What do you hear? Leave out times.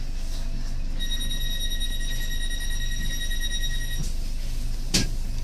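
Tyne and Wear Metro train standing at a platform with a steady electrical hum.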